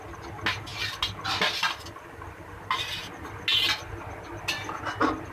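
Metal spatula scraping and clinking against a steel bowl and a metal kadhai as boiled potato pieces are pushed into simmering gravy and stirred in: a string of short clinks and scrapes starting about half a second in.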